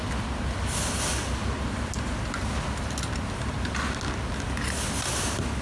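Small clicks and rustles of wires being handled and fitted in an uplight's power supply compartment, over a steady low background rumble. The sharpest click comes near the end.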